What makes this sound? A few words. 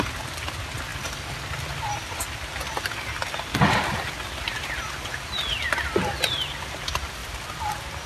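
rustling leaves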